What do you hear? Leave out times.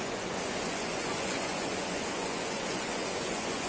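River water rushing steadily over a concrete weir and churning into white water below it, an even, unbroken rush.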